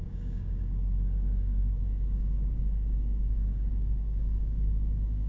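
Car driving on an asphalt road, heard from inside the cabin as a steady low rumble of engine and tyres.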